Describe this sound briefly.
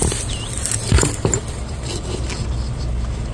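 A few sharp clicks and knocks over a faint low hum.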